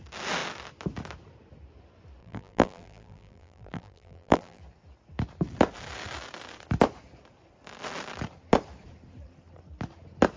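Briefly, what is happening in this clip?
Fireworks going off.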